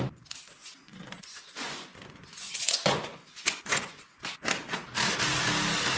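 A pine board is set down on a wooden tabletop with a knock, followed by scattered taps and scrapes as it is handled and marked with a square. About four and a half seconds in, a jigsaw starts and runs steadily, cutting across the board.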